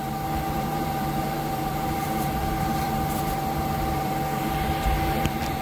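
Qidi Tech Shadow 5.5S resin printer's Z-axis stepper motor driving the build plate slowly down its lead screw: a steady whine over a low hum.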